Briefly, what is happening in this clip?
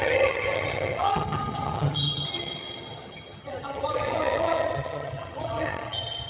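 Futsal ball being kicked and bouncing on a sports-hall floor, with repeated sharp knocks, under players' and coaches' shouts echoing in a large indoor hall.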